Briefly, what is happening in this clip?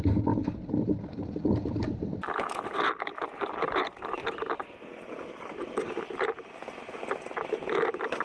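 Paintball game.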